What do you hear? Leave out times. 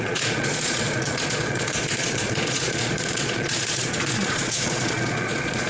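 Boiled basmati rice poured from a plastic colander into a pot and spread with a slotted spatula: faint, scattered soft taps and scrapes over a low, steady hum.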